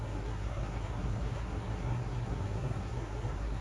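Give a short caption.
Steady low rumble of outdoor background noise, deep in pitch and even throughout, with no distinct events.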